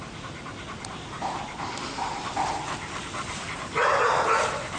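Pit bull panting, with two louder, rough bursts, one about three and a half seconds in and one near the end, as it bites into a whole raw chicken.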